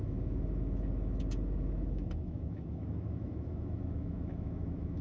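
Truck's diesel engine pulling uphill, heard from inside the cab: a steady low rumble that eases slightly about two seconds in, with two faint clicks near the middle.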